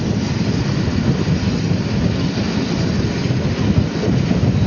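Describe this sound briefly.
Steam-hauled train running along the track: a steady rumble of wheels on rail.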